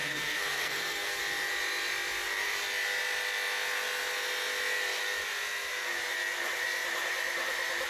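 Electric dog-grooming clipper buzzing steadily as it shears a schnauzer's wiry coat.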